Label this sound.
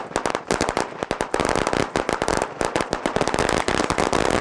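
firecracker string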